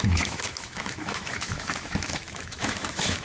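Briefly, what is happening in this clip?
Several Rottweiler–Australian Shepherd mix puppies lapping and licking at a shallow metal pan: a busy, irregular run of small clicks and ticks.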